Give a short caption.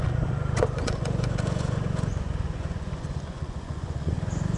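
Honda single-cylinder motor scooter engine running steadily while riding along a road, heard from the rider's seat, with a low, even drone throughout.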